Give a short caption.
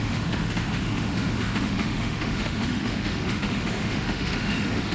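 A diesel-hauled passenger train running past on the adjacent track.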